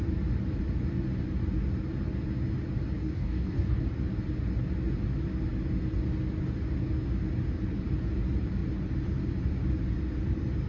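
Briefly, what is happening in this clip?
Steady low rumble heard inside the cabin of a Boeing 787-8 airliner on the ground shortly before takeoff, its engines running evenly with no rise in pitch or loudness.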